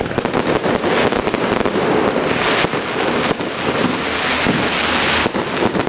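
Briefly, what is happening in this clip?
Fireworks display: aerial shells bursting in a rapid, continuous run of bangs and crackles.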